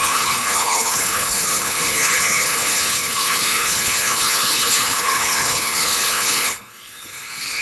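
Dremel rotary tool with a metal-cutting disc grinding a slot into the steel head of a tamper-proof security screw, a steady high, gritty whine. It cuts off abruptly about seven seconds in.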